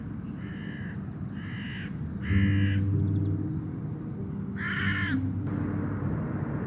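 A crow cawing five times, the calls growing louder, the last and loudest after a pause of about two seconds, over a steady low background hum.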